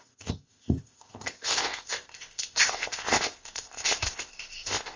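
Crinkling and tearing of a plastic-foil baseball card pack wrapper as it is handled and opened: a run of irregular crackles, densest in the middle, with a couple of soft knocks in the first second.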